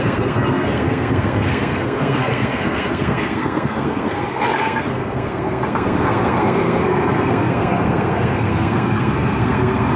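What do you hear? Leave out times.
Steady traffic and wind rumble.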